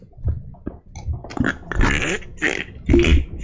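A man's stifled laughter into his hand: irregular breathy bursts and snorts, quiet at first and stronger in the second half, the loudest just past the middle.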